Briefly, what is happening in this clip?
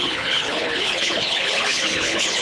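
A flock of house sparrows chirping and chattering without pause, many short calls overlapping.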